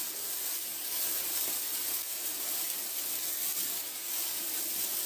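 A hand-held bundle of Morning Glory sparklers burning with a steady hiss as it sprays sparks, before any popping starts.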